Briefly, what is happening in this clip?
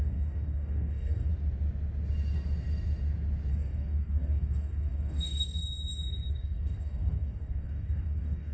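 Double-stack intermodal container train rolling past: a steady, loud low rumble of well cars on the rails.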